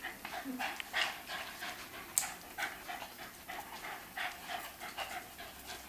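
Small dogs panting and sniffing up close, a string of quick, faint breaths, with one sharp click near the middle.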